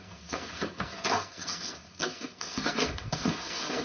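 Cardboard shipping box being opened: flaps and an inner cardboard panel scraping and rustling, with several sharp knocks, the loudest about a second in.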